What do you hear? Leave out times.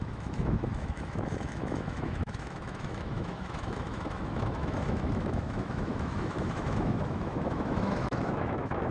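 Wind rushing over a bicycle-mounted camera's microphone as the bike rides along a city road, mixed with the steady noise of car traffic passing on the road alongside.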